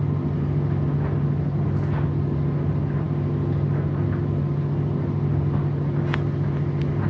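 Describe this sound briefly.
Indesit IDC8T3 condenser tumble dryer running with a steady motor hum and light knocks of the load tumbling in the drum.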